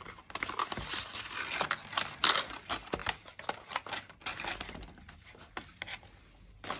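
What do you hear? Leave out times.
Cardboard and plastic packaging of a boxed computer mouse being handled and opened by hand: a run of irregular scrapes and crackles.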